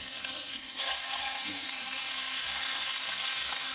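Strips of guanciale sizzling in hot oil in a pan. About a second in, crushed peeled tomatoes are poured in on top, and the sizzle grows fuller and continues loudly.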